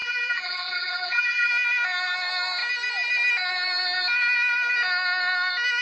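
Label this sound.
police siren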